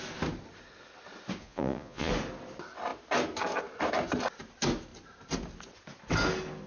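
A metal scraper scraping and knocking against the wall and granite countertop edge, with several sharp, irregular knocks and scrapes.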